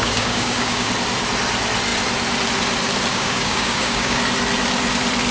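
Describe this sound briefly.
A fishing boat's engine running steadily with an even hum, over a constant hiss.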